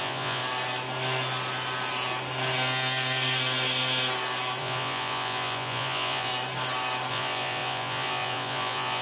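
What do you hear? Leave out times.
Bench grinder motor running steadily with a wire wheel, a constant electric hum.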